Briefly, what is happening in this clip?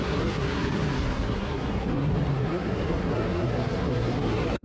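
Sea waves washing and breaking on the shore, with wind rumbling on the microphone.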